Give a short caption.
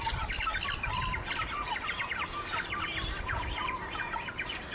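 Continuous dense chirping and twittering of birds in a great cormorant nesting colony, with wind rumbling on the microphone now and then.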